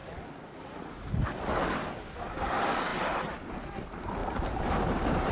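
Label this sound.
wind noise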